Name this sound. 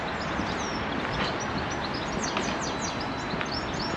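bird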